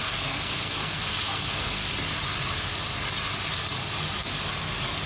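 Chopped tomatoes and onions sizzling in hot oil in a non-stick pan, stirred with a plastic spatula, as a steady hiss. A couple of light spatula clicks against the pan come near the end.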